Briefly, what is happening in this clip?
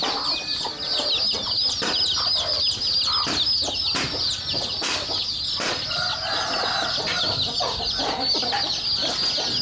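Many chicks peeping at once in high, rapid cheeps, with hens clucking lower now and then. Scattered sharp clicks come from beaks pecking the feed in the trough.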